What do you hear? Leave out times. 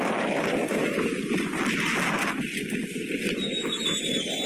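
Storm wind gusting hard over the microphone, a dense rushing noise that surges and eases, with rain in it.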